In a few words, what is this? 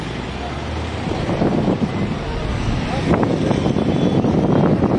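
river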